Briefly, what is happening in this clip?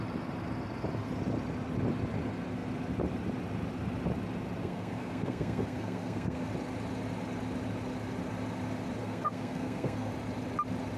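Road noise heard from inside a moving vehicle's cab: a steady engine and tyre hum.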